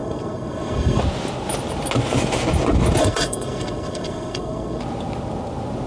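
Handling noise of a small plastic USB adapter at the car's USB socket: soft rustling and light clattering from about half a second in, ending in one sharp click about three seconds in.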